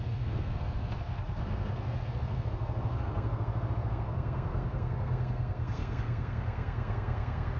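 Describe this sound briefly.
1994 Kawasaki Vulcan 500's parallel-twin engine running steadily while riding, heard from the handlebars.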